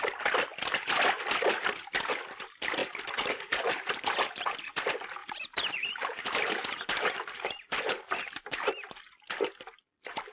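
A swimmer's strokes splashing and sloshing through pool water in a quick, irregular run of splashes. The splashes thin out and stop about nine and a half to ten and a half seconds in.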